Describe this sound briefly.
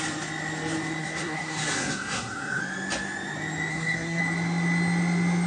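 SilverCrest 800-watt centrifugal juicer's motor running with a steady high whine.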